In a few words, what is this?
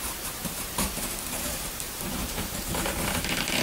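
resin strip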